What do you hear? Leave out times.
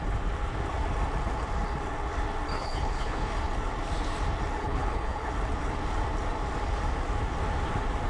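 Steady riding noise while moving fast: a heavy wind rumble on the microphone, with an even, unchanging whine from the vehicle's drive or tyres.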